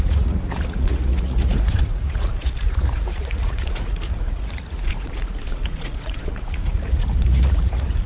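Wind buffeting the microphone: an uneven low rumble that swells and eases, with scattered faint clicks over it.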